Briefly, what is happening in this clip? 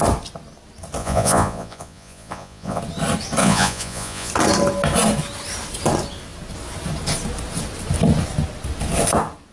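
Kitchen knife cutting a white Korean radish into chunks on a wooden cutting board.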